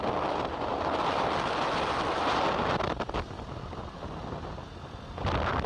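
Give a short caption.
Wind buffeting the microphone of a phone held at the window of a moving vehicle, over the vehicle's road noise.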